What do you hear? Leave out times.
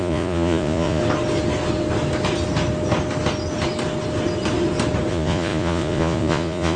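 Steady hum of forge-workshop machinery over the wash of water pouring from taps into a quenching trough.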